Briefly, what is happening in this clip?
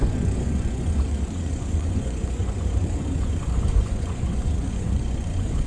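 Bicycle rolling over paving, heard from a bike-mounted camera as a steady low rumble of road vibration and wind on the microphone.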